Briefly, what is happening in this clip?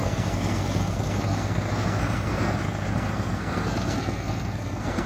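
Mahindra tractor diesel engines running steadily under load while pulling small round balers through paddy straw, with the balers' pickup and chamber machinery working.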